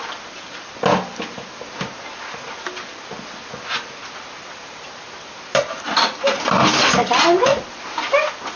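Silverware being hand-washed in a stainless steel sink: one sharp metal clink about half a second in, then a burst of clattering around seven seconds.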